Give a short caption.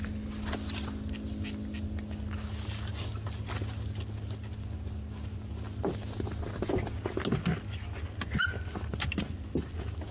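Mini goldendoodles scuffling and playing on artificial turf.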